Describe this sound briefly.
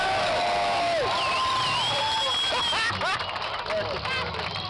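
The tail of a burnout by a Valiant VG hardtop with a stroker small-block V8.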